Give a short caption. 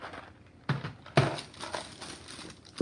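Gift wrapping crinkling and rustling as it is handled, in a few short spells.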